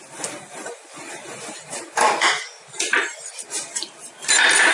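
Kitchenware clattering: a serving dish and utensils knocking and scraping a few times, the longest and loudest scrape near the end.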